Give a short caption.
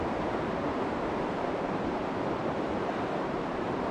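Shallow river rushing steadily over a rocky bed: an even, unbroken sound of flowing water.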